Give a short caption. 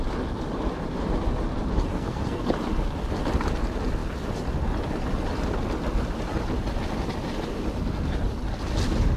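Wind buffeting a GoPro's microphone over the rumble of a Calibre Triple B full-suspension mountain bike's tyres rolling along a muddy dirt singletrack, with scattered clicks and rattles from the bike.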